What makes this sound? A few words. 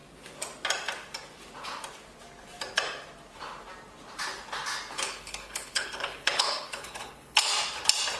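thickness planer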